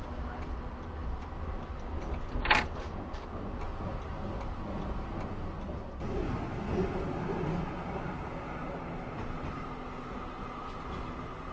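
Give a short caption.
Tram running along its rails, heard from the driver's cab: a steady rumble with a few sharp clicks.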